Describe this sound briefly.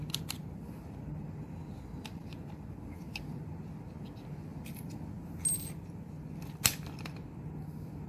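Small metal clicks and ticks of a magnetic contactor's screws, contacts and plastic housing being handled with a screwdriver.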